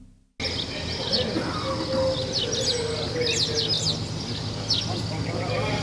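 Small birds chirping in short, repeated calls over a steady outdoor background, cutting in suddenly about half a second in after a brief silence.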